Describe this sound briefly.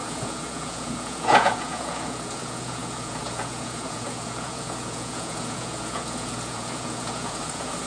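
Onions and peppers sizzling steadily in a frying pan on medium heat, with several short clinks and knocks of cans and utensils scattered through.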